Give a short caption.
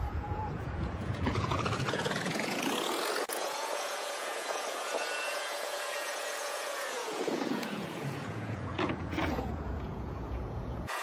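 Water from a garden hose running into the tank of a backpack pump sprayer while a liquid grub-control pesticide is mixed, heard in several edited takes with abrupt cuts between them.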